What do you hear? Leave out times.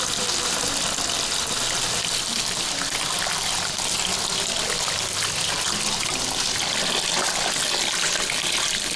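Tap water pouring and splashing into a metal basin as hands rinse leafy greens.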